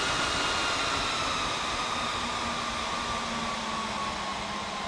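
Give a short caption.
Cooling fans of a Dell PowerEdge R730xd rack server running at high speed with a loud, steady jet-like whine.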